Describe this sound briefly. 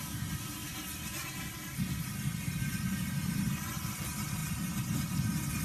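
Gas burner running steadily under a tenor steelpan bowl, burning (tempering) the hammered playing surface before pre-tuning.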